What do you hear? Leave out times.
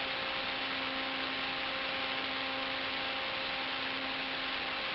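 Steady electrical hiss and hum with several faint steady whine tones.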